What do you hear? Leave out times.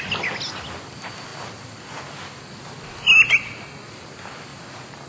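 Birds chirp over quiet open-air ambience.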